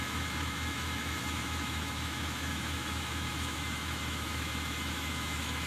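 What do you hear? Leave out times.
Massey Ferguson tractor engine running steadily while driving a paddy thresher, the threshing drum spinning with it as rice sheaves are fed in. A constant low hum with a few steady high tones over a rushing noise, unchanging throughout.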